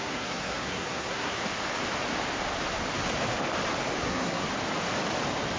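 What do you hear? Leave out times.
Steady rushing noise of small Gulf waves breaking and washing up the beach.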